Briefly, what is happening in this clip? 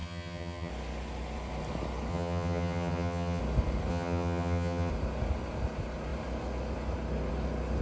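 A steady low rumble with a faint hum, slowly growing louder.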